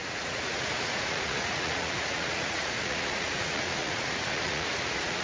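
A river after a storm, running with a steady, even rush of water.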